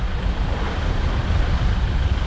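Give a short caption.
Open safari vehicle's engine running and the vehicle rumbling as it drives slowly along a bumpy dirt track.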